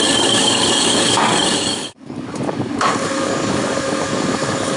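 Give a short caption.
Metal-turning lathe running while the cutting tool cuts a metal bush, with the tool squealing on the metal.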